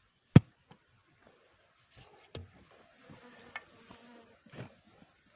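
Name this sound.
hoe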